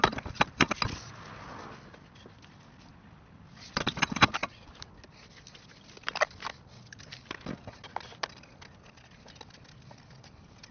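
Clunks and metallic clinks from a steel car wheel being lifted onto the hub studs and lug nuts put on by hand. The knocks come in clusters, the loudest about half a second in and again near the middle, with a couple of single clanks later.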